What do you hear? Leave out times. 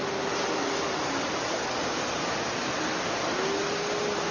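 Rushing white water churning down a man-made rapids channel, a loud, steady torrent.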